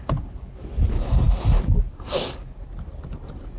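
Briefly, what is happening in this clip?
Typing on a computer keyboard: scattered light key clicks.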